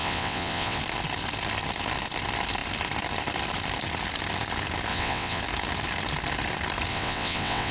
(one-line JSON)
{"title": "Grand Glaize Creek, Valley Park, Missouri, USA - Drainage Pipe", "date": "2020-12-20 14:56:00", "description": "Drainage Pipe Study. Large steel drainage pipe running through the embankment of Grand Glaize Creek. A rivulet of water is emptying out of pipe and falling about 2 feet onto a creek bed of rocks and leaves. 0-30: narrow MS stereo recording. 30-1:00: narrow MS stereo and hydrophone in pipe. 1:00-1:30: hydrophone alone. 1:30-2:00 stereo contact mics attached to pipe on either side of rivulet", "latitude": "38.56", "longitude": "-90.46", "altitude": "120", "timezone": "America/Chicago"}